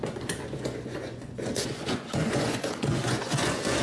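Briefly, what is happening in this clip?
Scissors cutting through the packing tape of a cardboard shipping box, with short snips and scrapes against the cardboard.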